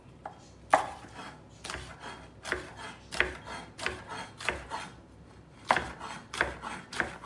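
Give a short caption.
Chef's knife chopping cucumber into cubes on a bamboo cutting board.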